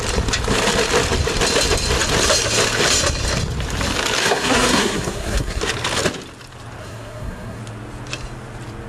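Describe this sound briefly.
Lump charcoal pouring from a paper bag into a metal chimney starter.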